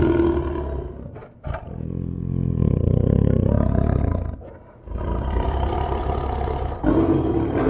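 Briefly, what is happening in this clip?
Tiger roaring and growling in a string of about six long, deep calls, with short gaps between them. Several calls cut off suddenly before the next begins.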